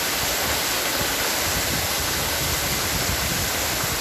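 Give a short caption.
Steady rush of a waterfall cascading over rock.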